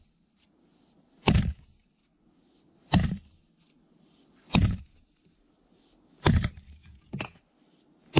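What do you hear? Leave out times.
Old Welland Vale True Temper fire axe on a new 32-inch handle chopping into a frozen spruce log.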